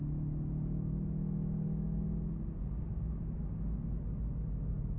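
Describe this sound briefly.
VW Golf 7 GTI TCR's turbocharged four-cylinder engine under hard acceleration on track, over steady road and tyre rumble.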